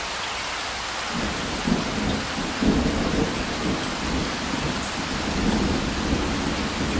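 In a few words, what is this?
thunderstorm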